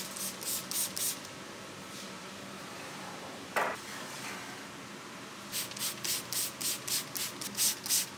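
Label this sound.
rubbing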